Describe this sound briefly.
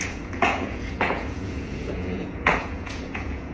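Footsteps of heeled boots on a hard floor: irregular knocks and taps, a few of them louder, over a steady low room hum.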